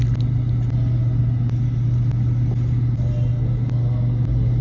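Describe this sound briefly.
Steady low rumble of a car's running engine heard inside the cabin.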